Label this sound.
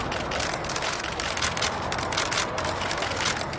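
camera shutter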